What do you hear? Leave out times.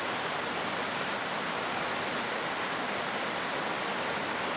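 Swollen floodwater of the Guadiana river pouring over a low weir into churning white water: a loud, steady rush.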